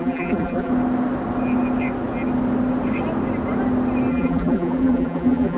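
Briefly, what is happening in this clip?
Cabin noise of a car driving at highway speed: a steady rush of road and wind noise with a steady low drone underneath.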